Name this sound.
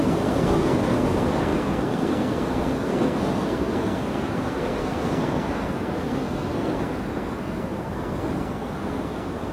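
wind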